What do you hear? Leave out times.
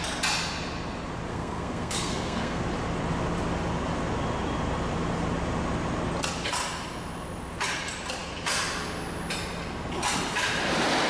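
A sheet-metal folding machine runs with a steady low hum while sheet metal is slid into place and folded.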